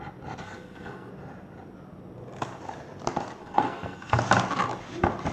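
Pages of a picture book being handled and turned: paper rustling with several sharp taps and knocks, starting about halfway through after a quiet start.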